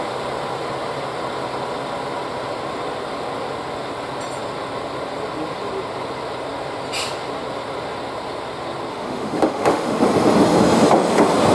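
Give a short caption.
Diesel railcars moving slowly during shunting.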